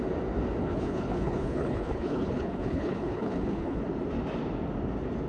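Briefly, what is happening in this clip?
R32 subway train departing an underground station.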